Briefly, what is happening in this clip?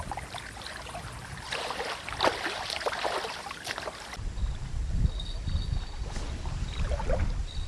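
River water lapping and splashing at the bank with small handling knocks.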